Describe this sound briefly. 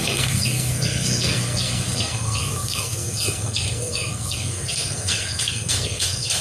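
Outdoor wildlife ambience.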